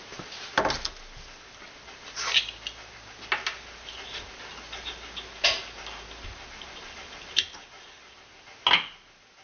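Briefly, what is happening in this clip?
A stock disc car horn and its metal bracket being unbolted and lifted out from behind the grille by hand.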